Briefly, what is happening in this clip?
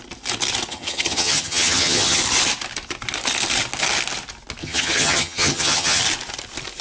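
Brown kraft-paper parcel wrapping being torn and crumpled by hand, in irregular bursts of rustling and ripping.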